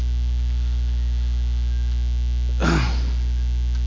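A steady electrical mains hum throughout, with a single short cough from a person about three seconds in.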